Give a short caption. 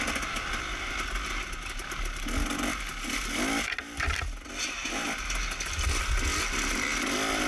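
Off-road dirt bike engine heard from on the bike, revving up and down again and again as the throttle is opened and closed on a rough trail.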